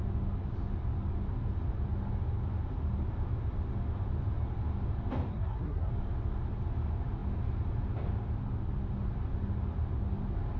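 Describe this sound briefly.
Cab noise of an NS VIRM double-deck electric train running along the line.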